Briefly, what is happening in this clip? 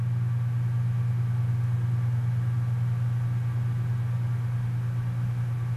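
A faint electrical hum.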